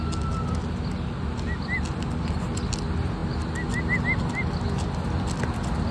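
Emu chicks giving short, high chirping whistles in small runs: two, then five, then three. Light clicks of beaks pecking pellets in a plastic cup come through over a steady low rumble.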